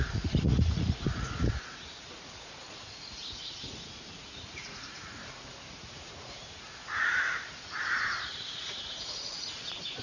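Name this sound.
car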